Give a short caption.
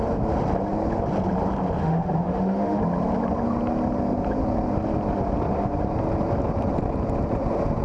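Dirt-track race car engine heard from inside the cockpit, loud throughout.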